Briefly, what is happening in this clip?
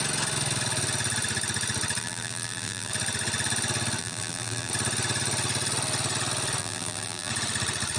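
Yamaha Mio Soul's air-cooled single-cylinder four-stroke scooter engine idling steadily with a very rough mechanical clatter from the cylinder head and block. On teardown the cause proves to be a seized oil pump that left the head running dry.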